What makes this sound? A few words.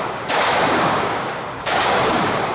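shotgun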